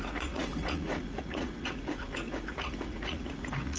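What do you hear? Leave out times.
Close-miked chewing of crunchy panko-fried shrimp, a steady run of small crackles broken by sharp crunching bites.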